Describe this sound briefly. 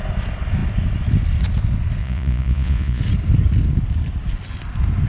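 Wind buffeting the microphone in an uneven low rumble, with faint scraping and a few light clicks of asphalt shingles being handled.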